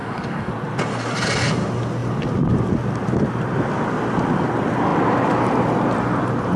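Jet ski engines running out on the water, a steady drone, with wind buffeting the microphone in several low thumps.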